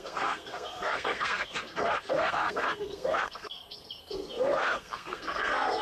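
Two dogs fighting, growling and snarling in rough, irregular bursts, with a brief lull about four seconds in.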